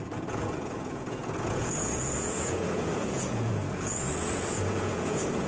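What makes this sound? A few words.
truck engine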